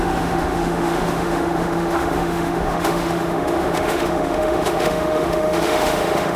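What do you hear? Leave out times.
Boat engine running with a steady drone that holds an even pitch throughout, with a few short rushes of noise over it.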